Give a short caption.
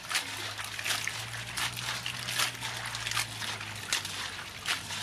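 Razor clams being washed by hand in a metal basin of water: the water sloshes and splashes as the shells are rubbed and stirred, with many short clicks.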